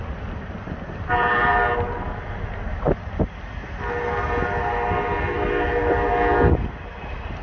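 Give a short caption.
Freight train's diesel locomotive air horn sounding a short blast.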